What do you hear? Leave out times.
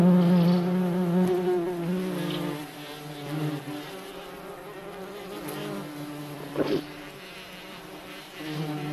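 Cockchafers (May beetles) in flight: the low, droning buzz of their wings, wavering in pitch. It swells loudly several times as a beetle passes close and falls back to a fainter hum in between.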